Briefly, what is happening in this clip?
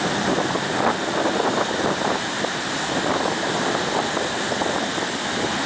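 Steady rush of ocean surf mixed with wind buffeting the microphone.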